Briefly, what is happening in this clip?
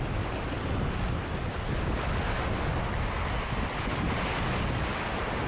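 Small waves breaking and washing up a sandy beach.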